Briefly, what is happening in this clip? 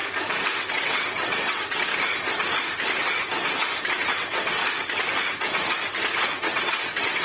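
Power loom running: a fast, steady metallic clatter of its moving parts.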